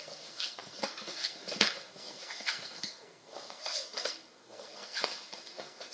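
Playing cards being gathered, slid and picked up by hand on a tabletop: a string of soft, irregular clicks and rustles.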